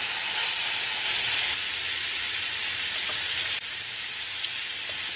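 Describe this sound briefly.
Pork belly cubes sizzling as they sear in a dry nonstick frying pan, rendering out their own fat.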